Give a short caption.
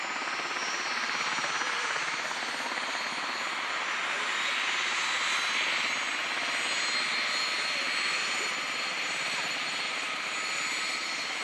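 CH-47J Chinook tandem-rotor helicopter running on the ground after engine start: steady turbine whine from its twin turboshaft engines over the rotor chop.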